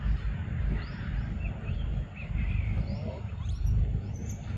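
Outdoor ambience: scattered short, high bird chirps, a few of them rising quickly, over a steady low rumble.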